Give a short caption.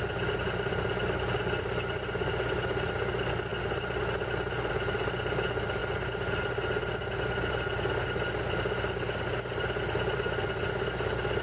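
Airmobil 432 pneumatic drill rigs drilling into a rock slope: a loud, steady, unbroken machine noise with a constant whine over a low hum.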